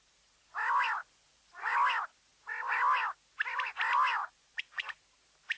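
Common quail calling: a run of harsh, arched notes of about half a second each, roughly one a second, two coming close together about four seconds in. Near the end they give way to a few short, sharp pips.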